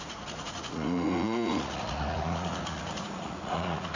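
Garlic rubbed on a metal box grater: quick scratchy rasping strokes, in a run at the start and again past the middle. About a second in, a drawn-out call rises and falls in pitch over the grating, with a low rumble underneath and a sharp click near the end.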